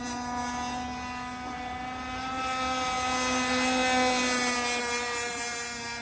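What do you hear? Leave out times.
Radio-controlled monohull race boat running at full speed, its motor giving a steady, high-pitched hum.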